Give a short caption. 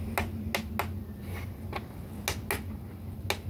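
Sharp plastic clicks from the push-buttons on a Magnavox portable DVD player's base being pressed, irregularly and often in quick pairs.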